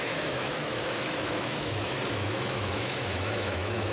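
Case IH 8920 super stock pulling tractor's diesel engine running flat out under load while dragging a weight-transfer sled, its pitch wavering up and down, over a loud rushing hiss.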